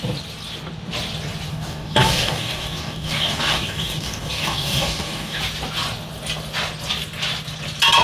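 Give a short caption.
Kitchen work sounds: irregular knocks and clinks of dishes and pots on a worktop, with a tap running at times, over a steady low hum.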